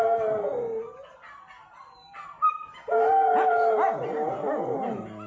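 Scottish terrier howling: one long howl ends about a second in, then after a brief sharp sound a second long howl begins about three seconds in and slides down in pitch as it fades.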